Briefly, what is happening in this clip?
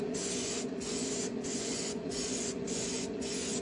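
Iwata Neo dual-action airbrush spraying clear dull coat.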